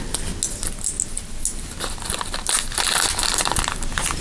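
Small zip-top plastic bag being handled and pulled open, its thin plastic crinkling with scattered crackles and clicks.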